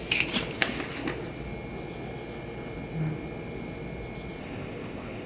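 A plastic spice shaker of garlic powder being handled: a few sharp clicks and rattles about half a second in, then soft shaking as the powder is sprinkled over brownie batter in paper cupcake liners.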